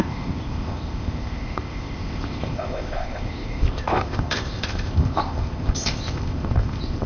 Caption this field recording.
youths playing tennis on two tennis courts, a girl is jogging, someone's practising at the basketball hoop